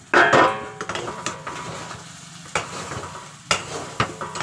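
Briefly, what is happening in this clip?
Unboxing handling noises from a cardboard parcel box and a boxed flower pot.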